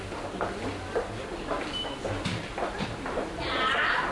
cologne, zeppelinstrasse, kaufhaus, schreibwarenabt
soundmap: köln/ nrw
schreibwarenabteilung eines kaufhauses am mittag - gespräche, kassenpiepsen, raumatmo, schritte
project: social ambiences/ listen to the people - in & outdoor nearfield recordings - listen to the people